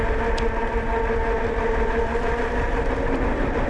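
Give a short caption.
Ride noise from a mountain bike: wind on the microphone and the rolling of the tyres.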